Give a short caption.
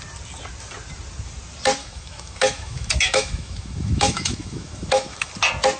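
A handmade steel cleaver, forged from a tractor disc, chopping sticks and green stems on a wooden log.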